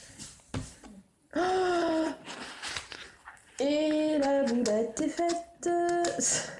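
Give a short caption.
Close handling of cardstock and a roll of tape on a table: scattered taps, rustles and light thumps.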